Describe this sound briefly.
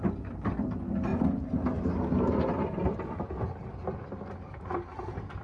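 Volvo EC210 excavator's diesel engine running steadily under load while it loads rock into the steel body of a Bell B20 articulated dump truck. Two spells of rocks clattering and scraping.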